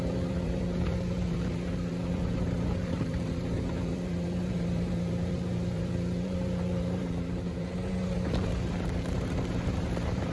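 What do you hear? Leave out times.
Jetboat engine running steadily at speed, with rushing water and wind noise.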